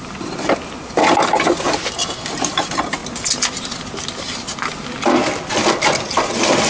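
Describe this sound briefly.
Rustling and scraping handling noises.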